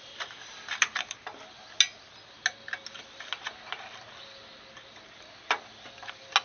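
Light clicks and taps of a small stainless-steel tin box being handled as cotton balls are pushed into it, with one sharp metallic clink about two seconds in.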